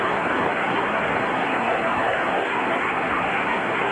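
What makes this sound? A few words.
ELT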